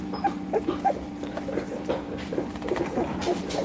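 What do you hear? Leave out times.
Two-week-old puppy making many faint, short squeaks as it crawls over foam, with soft scuffing of its paws; the puppy is hungry and looking to nurse.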